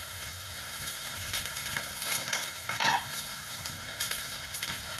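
Termites frying in oil in a pan, sizzling steadily with scattered small crackles and one sharper crack a little past the middle.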